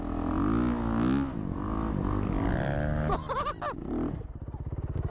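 Honda CRF450RX dirt bike's single-cylinder four-stroke engine revving up and down under throttle in the sand, then dropping to a low, even chugging idle about four and a half seconds in.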